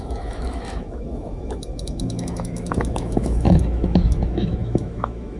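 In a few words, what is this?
fishing reel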